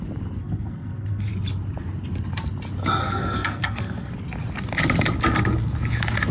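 Small metallic clicks and scrapes of a pre-looped wire tie being hooked around lapped half-inch rebar and spun tight with a spinner tie tool, growing busier in the second half, over a steady low hum.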